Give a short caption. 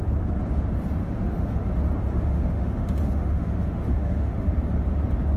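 Steady low rumble of a vehicle driving along a road, heard from inside its cabin.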